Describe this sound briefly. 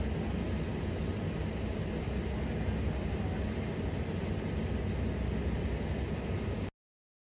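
Steady low engine drone, most likely a fire engine running to supply the hose lines, with people talking faintly behind it.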